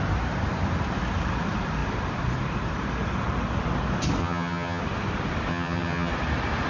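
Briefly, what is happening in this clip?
Street traffic noise.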